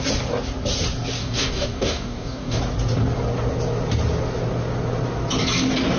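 Aluminium sheet pans of cookie dough being lifted off a counter and handled: scattered light knocks and clicks over a steady low hum.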